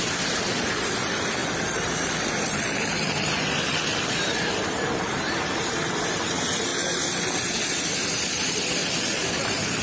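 Steady outdoor ambience of distant town traffic, with a short louder patch near the end.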